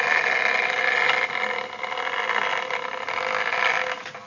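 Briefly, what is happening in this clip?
Model railway train running on the track: a steady hum from the locomotive's small electric motor.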